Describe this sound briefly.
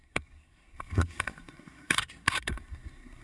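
Montesa trial motorcycle riding over a rocky dirt trail.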